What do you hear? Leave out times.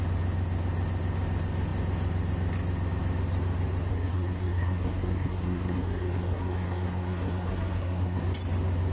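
Steady low drone of heavy running machinery, an even pitched hum that does not change.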